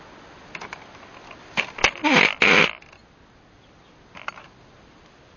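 A sharp metal clank about one and a half seconds in, then about a second of loud rasping scrape, as steel lifting tongs take hold of a crucible of molten aluminum.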